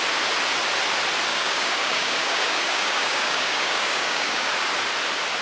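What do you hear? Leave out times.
Steady rush of water.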